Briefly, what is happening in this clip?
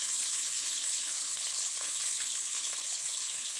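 Green chillies, ginger and garlic sizzling in hot groundnut oil in a kadai while being stirred, with faint ticks of the spoon against the pan.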